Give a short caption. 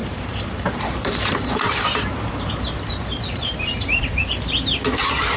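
Handling noises from a push mower's plastic fuel and oil-fill caps: scattered clicks and knocks.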